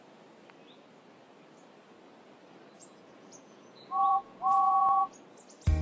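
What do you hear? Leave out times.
Outdoor ambience with birds chirping over a steady hiss.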